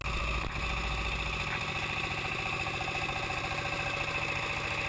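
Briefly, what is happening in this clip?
River boat's engine running steadily, heard from on board.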